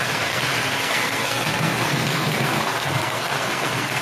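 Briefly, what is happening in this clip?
Electric model trains running past close by: a steady rushing rumble of metal wheels on the rails and the locomotive motors. The locomotives have no sound system, so there are no engine or horn effects.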